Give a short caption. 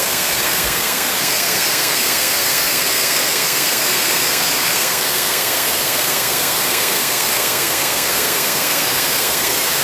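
Heavy tropical downpour: a steady, even hiss of rain pouring on foliage and a sheet-metal roof. Low rumbles of thunder come and go underneath.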